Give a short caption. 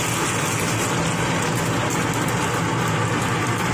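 Egg omelette with spring onion sizzling in hot oil in a stainless steel wok, over a steady low hum. A few light clicks of a metal spatula against the pan are scattered through it.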